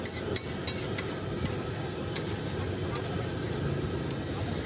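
Metal cooking utensils tapping and clinking on metal in irregular sharp strikes, quicker in the first second or so and sparser after. A steady din of traffic and voices runs underneath.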